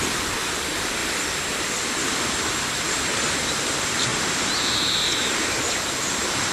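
Steady outdoor hiss of open-air ambience, with one short high chirp from a bird about five seconds in.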